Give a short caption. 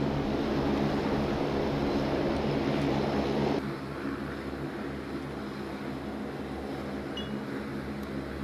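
Aircraft engines running on the flight line.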